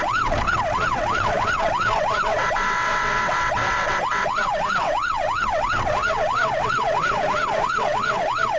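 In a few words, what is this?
police siren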